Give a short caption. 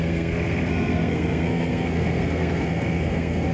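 Piper PA-22 floatplane's single piston engine and propeller running steadily in flight, a constant drone with no change in pitch, heard from a camera mounted outside on the float.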